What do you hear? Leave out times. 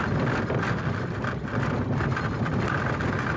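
VW T3 Syncro van driving on a dirt track, heard from inside the cab: a steady engine and road rumble with constant rattling.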